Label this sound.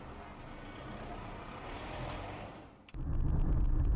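car crash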